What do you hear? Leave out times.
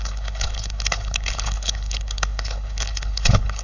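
Plastic snack wrapper crinkling and crackling as it is handled and eaten from.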